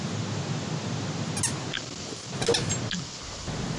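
A quiet pause: low steady hiss of room tone and microphone noise, with a few faint short clicks and squeaks between about one and a half and three seconds in.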